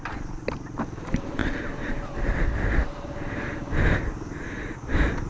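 Heavy, rhythmic panting close to the microphone, about two breaths a second, from a rider out of breath after hard off-road riding. A few sharp clicks and knocks come in the first second or so.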